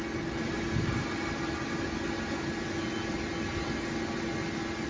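Steady hiss with a low, steady hum tone underneath: constant background noise with no distinct events.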